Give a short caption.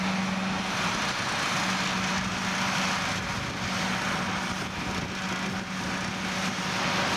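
John Deere 7450 self-propelled forage harvester chopping maize and blowing it into a trailer, its engine and chopping gear running at a steady drone with a constant low tone. The John Deere 7930 tractor pulling the trailer alongside runs with it.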